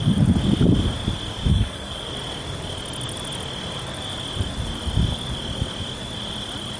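Crickets chirping in a steady, evenly pulsing high trill. Low, irregular rumbling sounds under it in the first two seconds, loudest about a second in, with a fainter rumble around five seconds in.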